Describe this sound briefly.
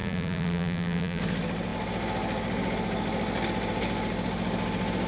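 Compact farm tractor's engine running steadily while the tractor drives through snow.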